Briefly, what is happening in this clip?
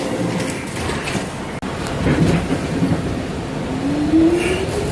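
New York City subway 3 train pulling out of a station and gathering speed.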